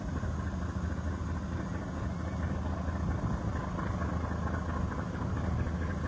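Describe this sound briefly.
Steady drone of a river boat's engine with the rush of water and wind.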